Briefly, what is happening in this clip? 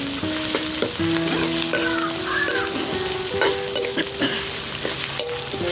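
Chopped onions sizzling in hot desi ghee in a steel kadhai, with a steel ladle stirring them and clicking and scraping against the pan.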